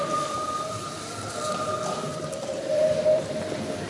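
A steady held note with a fainter tone an octave above, wavering slightly and swelling about three seconds in, over the low rustle and murmur of a crowd moving about.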